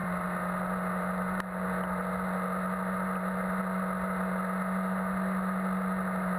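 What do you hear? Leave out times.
2001 Yamaha R1's inline-four engine at high revs on a circuit, heard onboard.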